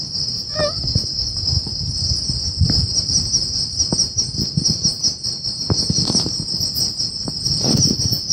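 Insects chirring in a steady, high-pitched, pulsing drone, with a few faint knocks scattered through it.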